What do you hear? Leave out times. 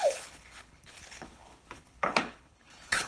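Tissue paper rustling and crinkling as it is unwrapped from small toy trains.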